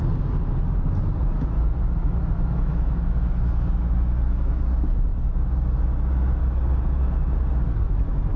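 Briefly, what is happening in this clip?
Nissan Navara pickup cruising on an expressway, heard from inside the cabin: a loud, steady low rumble of road and engine noise, with an engine hum that shifts in pitch a few times.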